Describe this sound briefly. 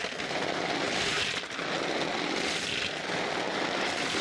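Masses of small black clam shells clattering and rattling as they are poured and pushed off a metal platter into a large metal pot, in several long pours with short pauses between.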